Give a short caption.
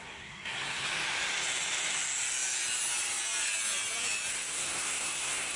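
Handheld electric angle grinder cutting through steel T-bars, a steady high metallic grinding whine.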